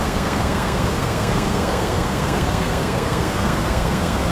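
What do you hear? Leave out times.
Hundreds of video soundtracks playing at once, merging into a loud, steady hiss of noise like rushing water, with traces of voices in it.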